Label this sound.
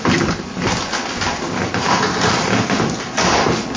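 knocking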